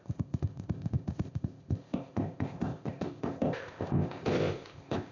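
Rapid knocking and tapping, about four or five hits a second, with a short swish about four seconds in.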